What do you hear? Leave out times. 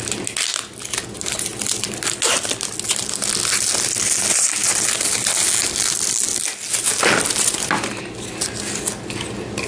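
Plastic toy packaging being cut and torn open.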